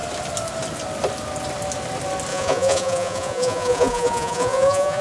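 Steady rain falling, with sharp drips from individual drops, over an outdoor warning siren. The siren's wail sinks slowly in pitch and starts rising again about four seconds in.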